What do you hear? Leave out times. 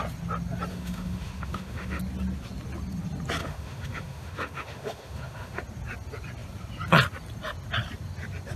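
Alaskan Malamute and German Shepherd puppy play-fighting.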